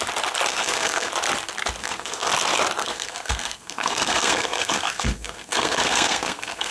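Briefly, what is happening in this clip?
Plastic biscuit-packet wrapper crinkling in short bursts as it is handled.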